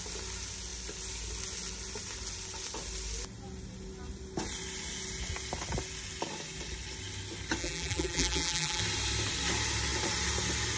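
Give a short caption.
Chopped onion sizzling in hot oil in a stainless steel stockpot, with a wooden spoon stirring and scraping against the pot. Pieces of deer meat are spooned in to fry.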